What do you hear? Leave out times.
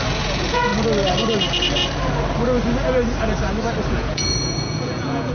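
Street sounds: people talking in the background over a low, steady vehicle engine hum.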